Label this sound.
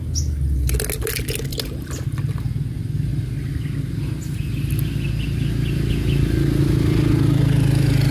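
vehicle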